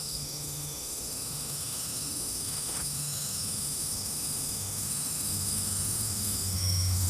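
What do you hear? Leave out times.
Servo-driven winch on a radio-controlled crawler reeling in its line, the servo whining steadily under load.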